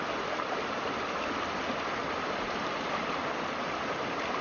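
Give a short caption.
Shallow river rapids running over boulders: a steady, loud rush of fast water.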